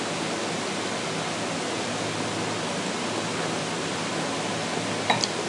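A steady, even hiss of room tone, like a fan or air conditioner or a microphone's noise floor, with a couple of faint small clicks about five seconds in.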